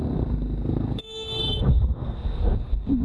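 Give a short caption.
Motorcycle engine running and accelerating, its pitch climbing through the revs, with short car horn blasts at a couple of points.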